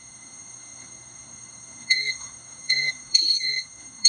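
Klein and Milwaukee non-contact voltage testers beeping at a live wire: a series of short, high-pitched beeps, about five of them at uneven spacing, starting about two seconds in. The beeping signals that the testers detect voltage.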